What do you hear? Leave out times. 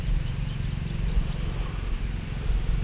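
Small birds chirping in two quick runs of short, high notes over a steady low rumble.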